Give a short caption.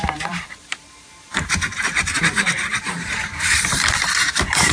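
Large brown paper bag crinkling and rustling in irregular sharp crackles as a cat shifts about inside it.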